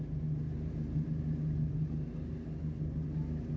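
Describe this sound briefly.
A tour boat's engine running steadily while under way, a constant low drone heard from on board.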